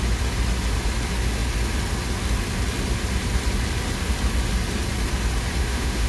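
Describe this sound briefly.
A big stockpot of beef soup at a rolling boil: a steady bubbling hiss with a low rumble underneath, even and unbroken.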